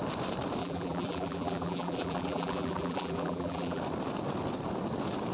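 Steady rush of wind buffeting the microphone, mixed with the running noise of a moving passenger train, heard from outside the side of the coach.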